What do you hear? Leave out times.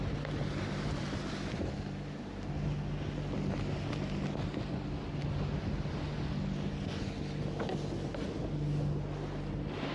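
Motor yacht's engines running steadily underway, a low drone that swells and fades, with wind buffeting the microphone.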